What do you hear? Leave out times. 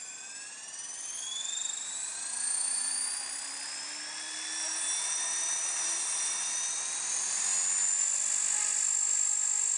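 A 450-size radio-controlled model helicopter spooling up while sitting on the ground.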